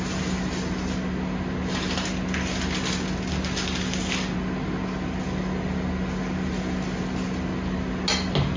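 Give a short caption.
Dry spaghetti rattling and clicking as a bundle is laid into a pan of meat sauce. Later a spatula pushes the strands down.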